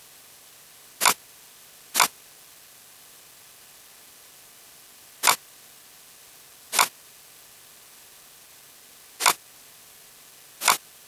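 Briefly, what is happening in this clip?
Computer mouse clicking.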